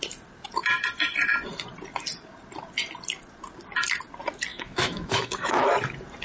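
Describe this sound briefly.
Close-up eating sounds of someone eating spicy braised carp: irregular wet chewing and lip smacks, with chopsticks picking at the fish in a glass dish.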